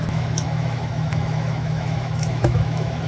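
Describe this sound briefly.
Steady low hum from a running motor.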